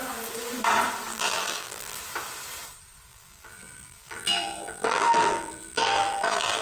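Sliced onions fried golden sizzling in oil in a stainless-steel pot while a steel ladle stirs and scoops them, clinking against the pot. The sizzle stops abruptly about halfway through, and then the ladle knocks against the pot with ringing clinks in two quick clusters.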